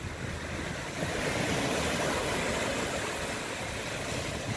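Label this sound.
ocean waves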